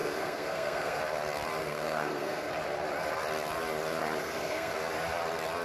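Motorcycle engine running at high revs as it laps the vertical wooden wall of a wall-of-death drum, a steady note that wavers slightly in pitch.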